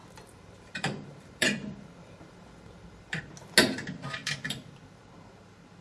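Metal utensil knocking and scraping on a metal oven tray while slices of gammon are moved onto it: scattered clinks, a cluster of them, with the loudest, a little past the middle.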